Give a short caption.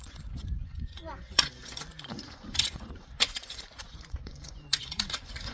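A rake scraping and knocking through dry, stony soil, with several sharp knocks of the tines on stones.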